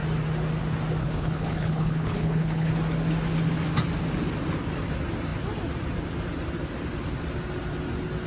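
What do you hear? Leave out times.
City bus running, heard from the driver's cabin: a steady hum and rush of engine and road noise on a wet, flooded road.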